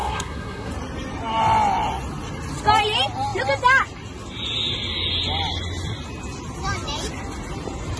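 Background voices and chatter of people nearby, coming and going in short snatches, over a low steady rumble.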